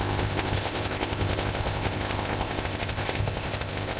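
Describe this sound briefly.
Two Top Fuel dragsters' supercharged nitromethane V8 engines idling at the starting line with a loud, rough crackle.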